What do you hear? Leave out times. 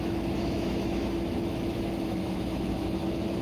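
JCB 3DX backhoe loaders' diesel engines running steadily as the backhoes dig.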